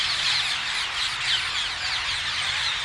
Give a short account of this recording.
At dawn and dusk everyday without fail a large number of Ring-Necked Parakeets roost in this tree - they spend the night and then do what they do during the day and return again at dusk. Its a very noisy experience, and can be heard at quite a distance from their roost. recorded using Mixpre6 and ORTF Rode NTG5 stereo pair.